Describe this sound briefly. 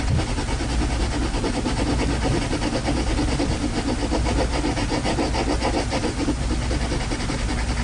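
Pencil shading on paper: rapid back-and-forth strokes of the lead rubbing across the sheet.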